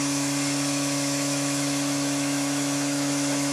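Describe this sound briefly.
LMS Class 5MT 'Black 5' 4-6-0 steam locomotive rolling slowly with a few short high squeals from its wheels or brakes.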